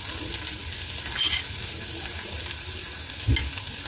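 Fork stirring and fluffing cooked quinoa in a steel pot: soft stirring with light scrapes and clicks of the fork against the pot, the loudest scrape about a second in, over a faint steady hiss.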